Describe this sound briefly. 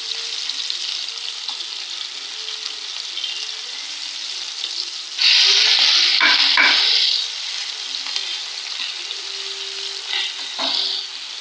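Prawn vadas sizzling as they shallow-fry in oil in a metal pan, with a steel spatula scraping and clinking against the pan as they are pressed and turned.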